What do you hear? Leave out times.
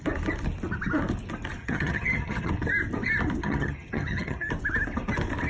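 Young ducks dabbling and pecking in a small bowl, with many quick bill clicks, scrapes and wet slurps.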